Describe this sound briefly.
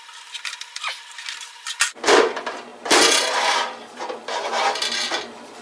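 Sheet-metal housing of a vintage GE radiant heater being worked back into place by hand: light metal rattling and scraping.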